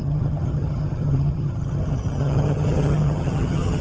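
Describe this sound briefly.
Urban road traffic: a steady, low rumble of cars and a bus in the street.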